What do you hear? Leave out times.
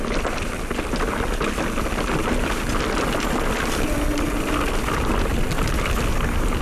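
Wind rushing over the action-camera microphone and the tyres of an electric mountain bike crunching over loose dirt and gravel, with many small clicks and rattles.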